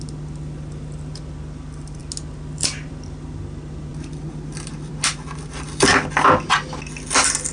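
Old broken wooden bottom block of a violin being pried apart and pulled off with a blunt table knife: wood cracking, clicking and knocking. A few light clicks come first, then a run of sharper cracks and knocks in the second half.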